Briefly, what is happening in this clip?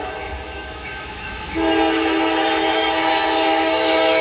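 Locomotive air horn on the lead unit of CSX freight B616, sounding its chord of several notes for a grade crossing.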